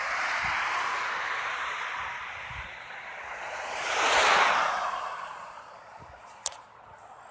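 Road traffic passing close by: the rush of tyres and engines swells and fades. The loudest car sweeps past about halfway through, and its sound drops in pitch as it goes. A brief sharp click comes near the end.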